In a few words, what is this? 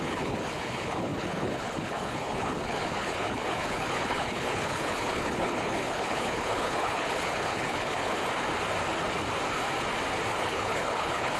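freight train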